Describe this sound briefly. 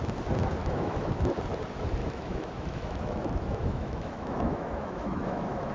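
Wind buffeting the microphone with a steady low rumble as a train approaches in the distance on the curved track.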